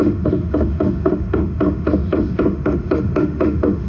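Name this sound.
stick tapping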